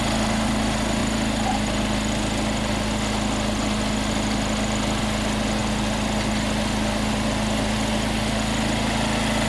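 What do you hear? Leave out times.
John Deere 214 lawn tractor's single-cylinder engine running steadily under load, driving a 37A snow thrower's auger and fan as it throws snow.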